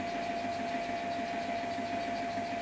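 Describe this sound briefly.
Samsung Eco Bubble washing machine running.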